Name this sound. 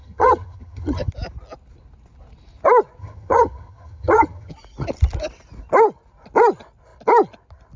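dog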